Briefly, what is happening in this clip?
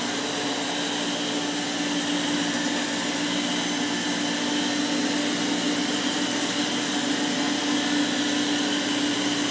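Midea M6 robot vacuum cleaner running, a steady whir of its suction motor with a constant hum.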